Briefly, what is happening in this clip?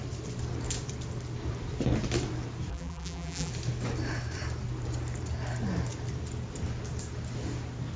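Small dog's collar tags jingling in quick, irregular clinks as it jumps about and tugs at a rope toy.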